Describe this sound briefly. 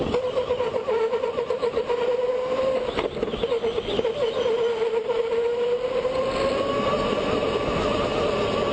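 Electric go-kart motor whining, its pitch rising as the kart speeds up and dropping as it slows, several times over, over a steady rushing noise.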